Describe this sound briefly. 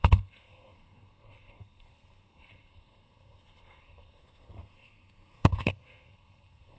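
Two sharp knocks close to the microphone.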